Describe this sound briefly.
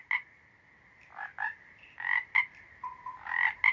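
A chorus of frogs croaking.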